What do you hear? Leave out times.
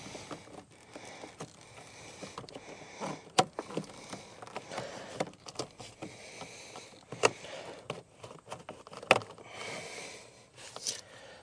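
Parts and hand tools being handled while reassembling a truck engine: scattered clicks, light knocks and scraping, with a few sharper clicks along the way.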